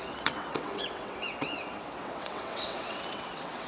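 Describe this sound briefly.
Outdoor ambience with many small birds chirping: short, quick rising-and-falling calls that overlap throughout, over a faint steady background hiss.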